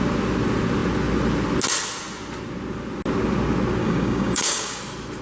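Two shots from a .177 air rifle firing pellets, each a sharp crack with a short ring, about two and a half seconds apart, over a steady low background noise.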